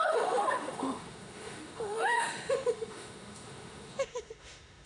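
Women's high-pitched squeals and shrieks mixed with laughter, in fright at a live octopus. There are three bursts: a loud one at the start, another about two seconds in, and a short faint one near the end.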